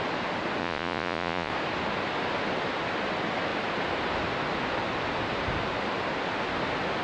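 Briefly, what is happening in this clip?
Distant ocean surf heard from a clifftop overlook, blending into a steady, even wash with no separate wave breaks.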